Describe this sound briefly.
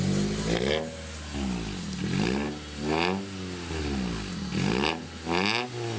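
1992 Honda Prelude Si's 2.3-litre four-cylinder engine idling steadily.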